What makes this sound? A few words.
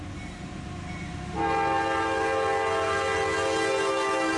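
train horn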